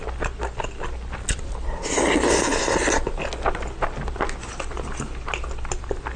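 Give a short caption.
Close-miked chewing and wet mouth clicks of a person eating soft potato and pork from kimchi jjigae.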